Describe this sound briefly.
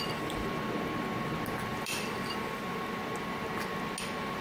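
Metal fork clinking and scraping against a ceramic bowl while cutting food.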